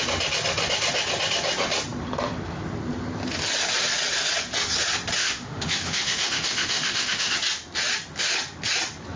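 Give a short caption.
Hand sanding or rubbing the outside of a white model-aircraft fan pod tube with a small abrasive pad, in long runs of fast back-and-forth strokes. The runs break off in short pauses.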